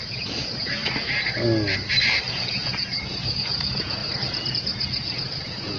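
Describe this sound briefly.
Insects chirring in a steady, rapidly pulsing high trill.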